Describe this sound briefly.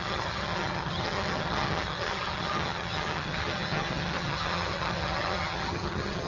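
3DR Solo quadcopter hovering close by, its propellers giving a steady whine of several tones that wavers as the motors fight gusty wind, with wind buffeting the microphone.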